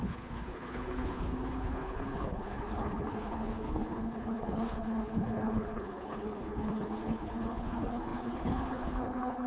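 Electric bike running at speed on pavement: the hub motor and 20 x 4 inch knobby fat tyres give a steady hum, under a rough low rumble of wind on the microphone.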